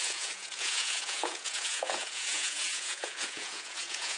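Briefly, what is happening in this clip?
Packing paper crinkling and rustling as it is handled and pulled out of a cardboard shipping box, with many sharp crackles.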